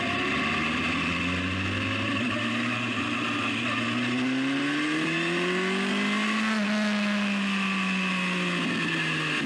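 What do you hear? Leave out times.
Suzuki GSX-R sportbike's inline-four engine accelerating hard through the gears. The pitch climbs, eases off and climbs again.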